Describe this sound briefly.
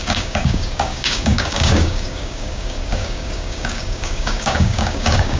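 Kitten's claws catching and scraping on a sisal-rope scratching post in irregular clicks.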